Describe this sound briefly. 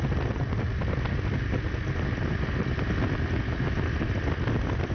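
Wind buffeting the microphone of an action camera mounted on the rear rack of a KTM Duke 390, with the bike's single-cylinder engine and road noise running steadily underneath at highway speed.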